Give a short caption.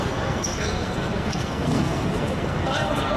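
Footballers shouting and calling to each other during play, with repeated short thuds of the ball being kicked and bouncing on a hard outdoor pitch.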